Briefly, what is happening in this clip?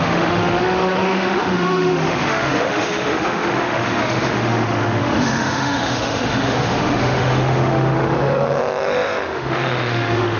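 Rolex Series sports-prototype and GT race cars passing one after another at racing speed. Their engines rise and fall in pitch continuously as the cars accelerate and brake.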